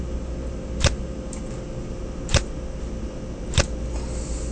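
Three sharp computer mouse clicks, about a second and a half apart.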